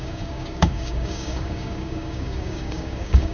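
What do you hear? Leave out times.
Lenovo Slim 7 laptop's bottom cover being pressed down and snapped into its clips.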